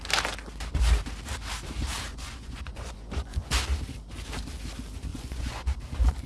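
Handling a large raw beef brisket: the plastic vacuum bag rustling as it comes off, then the heavy meat shifting and thudding softly on a plastic cutting board. The sound is irregular scraping and rustling with a few dull thumps.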